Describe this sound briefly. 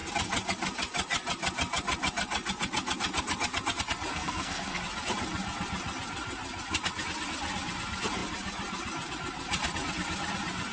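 Small engines of homemade miniature tractors running.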